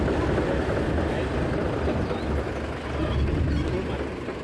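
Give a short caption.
Pickup truck driving over a rough dirt farm track, heard from the open load bed: a low engine drone under wind buffeting the microphone, with scattered knocks and rattles from the bumps.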